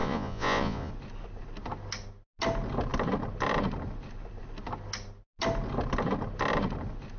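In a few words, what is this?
soundtrack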